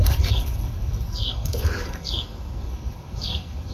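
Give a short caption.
Pool water splashing and sloshing as a Czechoslovakian wolfdog paws at the water and dips her muzzle after a floating ball.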